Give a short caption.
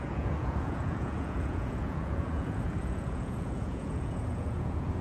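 Steady street traffic noise from cars passing on a busy road.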